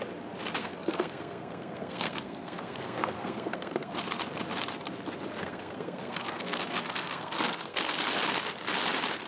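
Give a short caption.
Dense crunching and crackling of oranda, crisp puffed grain bound with syrup, being worked.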